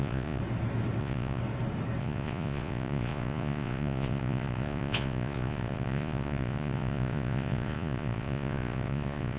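Steady low room hum with a few faint clicks and crinkles as a wart-removal bandage is handled and peeled, the sharpest click about four and a half seconds in.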